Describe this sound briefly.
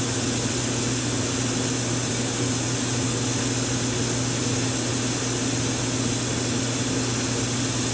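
Steady hiss with a low hum underneath, unchanging throughout, with no distinct events.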